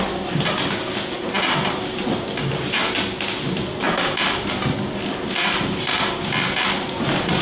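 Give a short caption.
Irregular crunching, scraping and rustling as a crumbly white material is pushed, stirred and kicked about in a shallow trough, in quick uneven strokes. A faint steady hum runs underneath.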